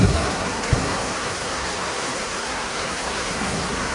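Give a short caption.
Steady hiss of rain falling during a thunderstorm.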